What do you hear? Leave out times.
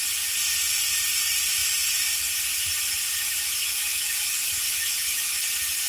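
Rail-car toilet flushing.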